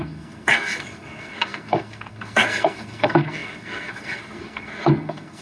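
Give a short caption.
Irregular light clicks and knocks of a rubber CVT drive belt and the metal clutch sheaves being handled while the belt is worked onto the clutch of a Polaris General XP 1000. There are a dozen or so, spaced unevenly.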